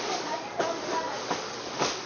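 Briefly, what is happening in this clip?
Soft handling sounds of a metal spoon and a soy sauce bottle while soy sauce is poured into the spoon and tipped into a paper cup.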